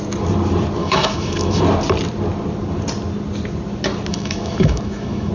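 Kitchen knife cutting raw bone-in pork shoulder butt, with a few sharp knocks of the blade or meat on the cutting surface, the loudest about half a second in and near the end.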